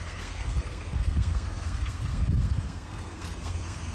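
Wind buffeting the microphone outdoors: an uneven low rumble with two stronger gusts, about a second in and again past the middle.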